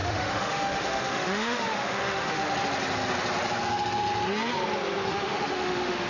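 Snowmobile engine idling while it warms up, with three quick throttle blips: about one and a half seconds in, about four and a half seconds in, and again near the end.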